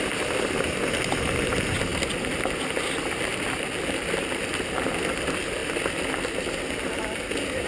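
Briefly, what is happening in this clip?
Continuous rumble and rattle from a camera mounted on a moving Segway rolling along a dirt trail, with wind buffeting the microphone.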